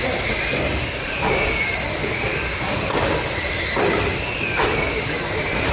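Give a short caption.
Several radio-controlled model cars racing on a carpet track: the high whine of their electric motors rises and falls in pitch as they speed up and slow down.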